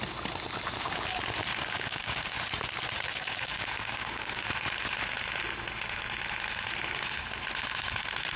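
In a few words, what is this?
paintball marker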